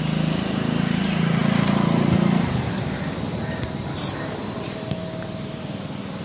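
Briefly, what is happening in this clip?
A motor vehicle passing by.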